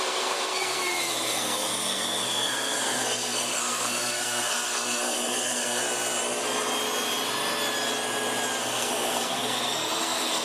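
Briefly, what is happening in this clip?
Electric jobsite table saw starting up and ripping a rough-sawn pine board lengthwise.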